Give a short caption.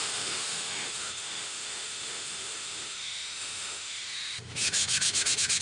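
A grinder fitted with a sanding disc runs steadily while a walnut piece is pressed against it and sanded.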